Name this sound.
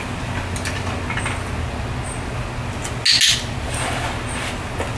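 clicker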